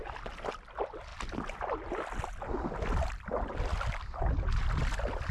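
Gumboots wading through shallow water: irregular sloshing, splashing steps, over a low wind rumble on the microphone.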